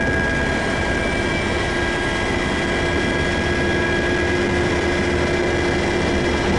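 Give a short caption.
UH-60 Black Hawk helicopter in flight, heard from inside the cabin: a loud, steady rush of twin turboshaft engine and rotor noise with several high whining tones held throughout.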